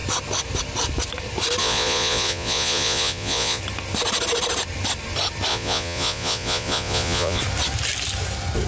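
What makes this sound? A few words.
sandpaper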